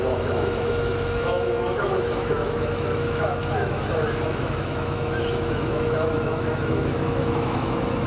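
An engine running steadily in the paddock: a constant low rumble with a held hum that does not change pitch, under indistinct background voices.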